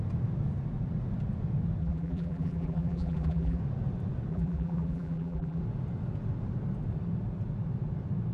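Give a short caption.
Porsche Panamera S's 4.8-litre V8 and road noise heard from inside the cabin while driving.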